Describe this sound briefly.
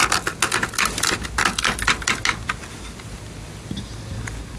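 Plastic clicking and scraping: a hard plastic toy makeup compact being handled and opened, and a small plastic spatula scraping and tapping pressed eyeshadow out of its pans, in scattered short bursts of clicks and scratches.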